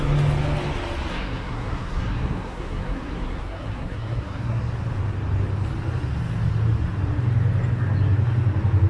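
Street traffic. A passing car's tyre hiss fades in the first second or two, then a low engine rumble grows louder toward the end.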